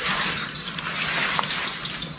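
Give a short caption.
A chorus of night insects, cricket-like, chirping in a steady, fast, even pulse at a high pitch.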